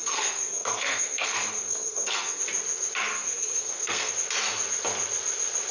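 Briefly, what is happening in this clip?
A metal spoon scrapes and knocks against a metal kadhai as thick masala gravy is stirred.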